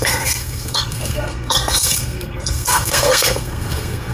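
Marinated chicken wings being turned by hand in a stainless steel mixing bowl: irregular taps and knocks against the metal bowl, the sharpest a little past halfway and again near the end.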